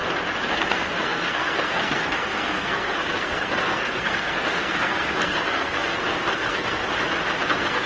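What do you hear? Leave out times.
Steady rain falling, an even hiss that neither builds nor eases.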